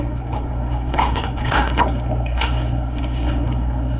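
Oracle cards being handled and drawn from a deck by hand, a few light clicks with the loudest just under two seconds in, over a low steady hum.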